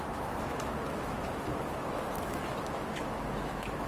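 Steady city street background noise while a man bites into and chews a cheeseburger, the chewing close to his lapel microphone.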